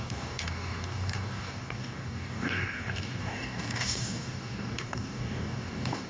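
Caps being twisted off 2-litre plastic soda bottles: scattered sharp plastic clicks, and a short hiss of carbonation gas escaping about four seconds in.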